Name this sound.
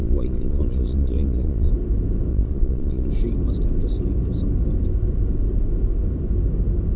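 car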